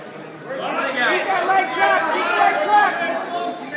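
Overlapping chatter of spectators' voices, softer at first and picking up under a second in.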